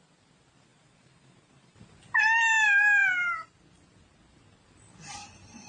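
Domestic cat giving one long meow of about a second, falling slightly in pitch toward the end. Two much fainter short sounds follow near the end.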